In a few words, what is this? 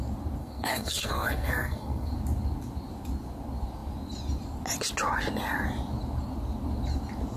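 human voice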